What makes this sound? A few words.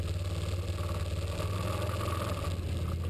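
ATV engine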